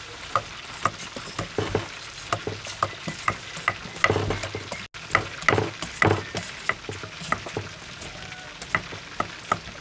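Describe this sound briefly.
A hand peeler shaving strips off a firm green papaya in quick, uneven strokes, each a short crisp scrape, with the strips dropping onto a wooden board.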